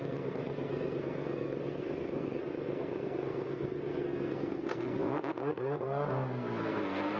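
BMW S1000RR superbike's inline-four engine idling steadily, then revving up about four and a half seconds in, its pitch climbing for about a second before dropping back to a steady note.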